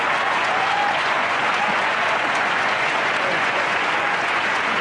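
A large audience applauding steadily, a dense even clatter of many hands, with a few voices rising faintly over it.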